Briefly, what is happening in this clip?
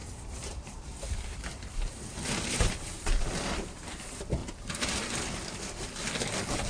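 Foil-faced insulation rustling and crinkling as it is fed over wooden ceiling beams.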